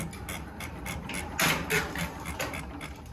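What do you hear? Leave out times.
Scattered clicks, knocks and rubbing from hands adjusting parts and thread on a Consew 339RB-4 walking foot industrial sewing machine, not running. A few irregular knocks.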